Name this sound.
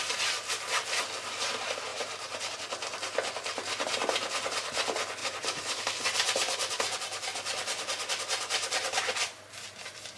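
shaving brush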